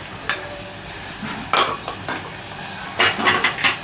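Steel ladle scraping and clinking against a glass bowl and a saucepan as tomato ketchup is added and stirred into vegetables frying in the pan, over a steady sizzle. A cluster of clinks comes near the end as the ladle stirs the mixture.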